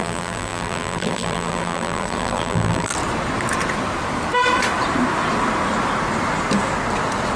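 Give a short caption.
Jianbing being cooked on a round griddle: a wooden scraper taps and knocks on the cooking surface.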